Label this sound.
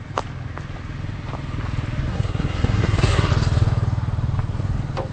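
engine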